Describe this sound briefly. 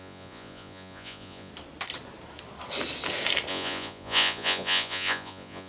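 Close-miked eating of a seafood boil in butter sauce.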